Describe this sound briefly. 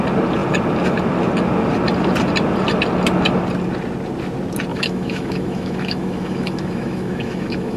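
Chewing and wet mouth clicks of someone eating a burger, over the steady hum of a car sitting with its engine running and the air blowing.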